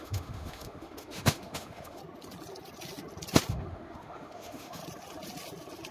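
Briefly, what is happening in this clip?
Clear plastic garment packets rustling and crinkling as they are handled and shifted, with sharp crackles and snaps at irregular intervals.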